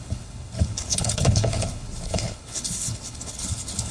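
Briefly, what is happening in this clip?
Scattered, irregular metallic clicks and knocks from a hand tool and socket being worked on a steering shaft's universal joint bolt.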